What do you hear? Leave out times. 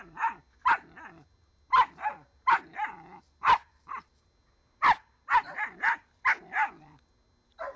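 German Shepherd puppy barking in quick volleys of short, high barks.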